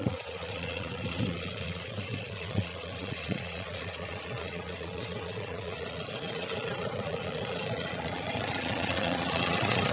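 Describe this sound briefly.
JCB 3DX backhoe loader's diesel engine running.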